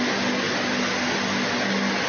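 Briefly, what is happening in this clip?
Flash-flood torrent of muddy water rushing down a road: a loud, steady rushing noise.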